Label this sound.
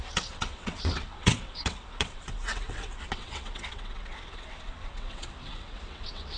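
knocks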